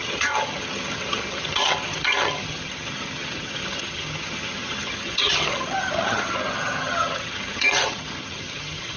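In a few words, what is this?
chopping and frying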